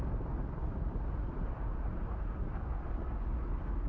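Motorcycles riding on a road, heard through an onboard camera: a steady low rumble of wind and engine noise.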